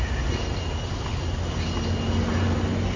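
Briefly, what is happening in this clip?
Outdoor riverbank ambience: a steady low rumble under a constant high-pitched insect drone, with a few faint small knocks.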